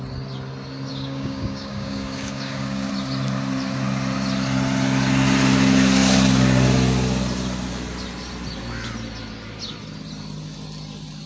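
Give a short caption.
A motor vehicle drives past.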